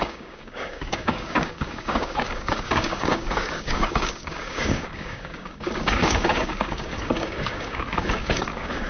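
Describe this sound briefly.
Mountain bike descending a rough downhill trail: tyres running over dirt and rocks, with frequent irregular clunks and rattles as the bike hits bumps.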